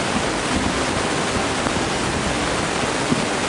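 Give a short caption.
Steady, even rushing noise, with a few faint, short distant fireworks bangs scattered through it.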